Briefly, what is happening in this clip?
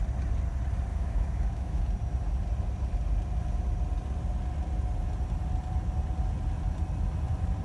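Cab interior of a 1987 Isuzu Pup pickup on the move: the gasoline engine and road make a steady low rumble.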